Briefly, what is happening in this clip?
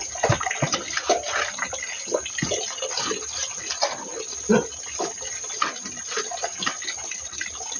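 Water running steadily from an open garden tap into a bucket, with repeated scrapes and knocks of a hoe and trowel working wet cement mortar.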